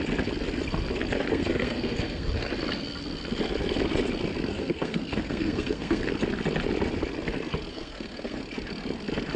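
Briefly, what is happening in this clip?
Mountain bike rolling down a dirt forest singletrack: steady noise of the tyres on the trail and the bike rattling, with small knocks over roots and rocks.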